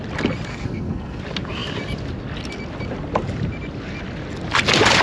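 Low water and wind noise around a fishing kayak, then about 4.7 s in a sudden loud burst of splashing and rapid crackle as a hooked halibut thrashes at the surface beside the hull.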